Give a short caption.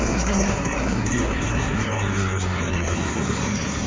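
Heavy earthmoving machine's diesel engine running steadily.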